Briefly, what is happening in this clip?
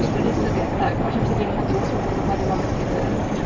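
Steady engine and road noise inside a lorry cab cruising at about 43 mph, with radio talk faintly underneath.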